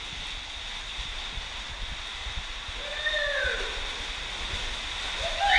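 Rushing water of a shallow stream flowing and splashing around an inner tube. A person's voice calls out briefly about three seconds in, and louder near the end.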